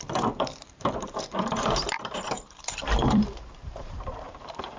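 Keys jangling and a steel padlock being unlocked and worked off a metal door's hasp: a run of sharp metal clicks and rattles, with a heavier knock about three seconds in.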